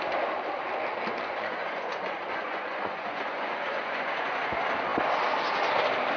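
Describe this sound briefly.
Vintage O gauge model train, a Mi-Loco Hudson pulling passenger cars, running steadily on three-rail track: a continuous rumble of metal wheels and motor with clickety-clack over the rail joints. A single sharp click sounds late on.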